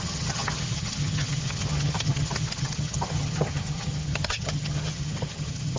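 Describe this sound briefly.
Shrimp and bacon frying in a steel frying pan on a woodstove top: a steady sizzle full of little crackling pops.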